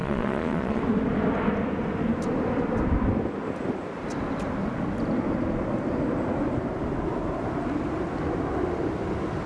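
Steady, rumbling outdoor roar with no clear single source, from the open air around a golf green. Two faint ticks sound in the first half.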